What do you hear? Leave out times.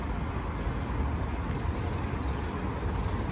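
City street traffic.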